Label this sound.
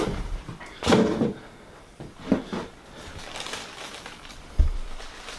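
clutter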